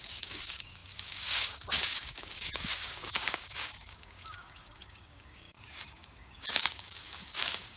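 Footsteps crunching through dry leaf litter and twigs, a handful of irregular steps around one and a half seconds in and again near the end, with a quieter pause between.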